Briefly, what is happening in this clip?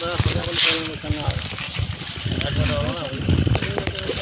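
Men's voices talking in the background, broken up, with scattered short clicks and knocks throughout.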